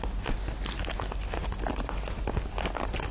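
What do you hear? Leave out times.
Clear zip-lock plastic bag stuffed with crumpled white paper, squeezed and rubbed slowly by fingertips close to the microphone: soft, irregular crinkles and crackles.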